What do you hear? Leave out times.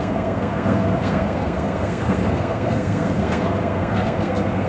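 Onboard running sound of a Tokyo Monorail 2000 series train at speed: a steady rumble of the rubber-tyred running gear on the guideway, with a thin, steady motor whine.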